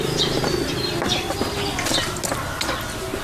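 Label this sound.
rooster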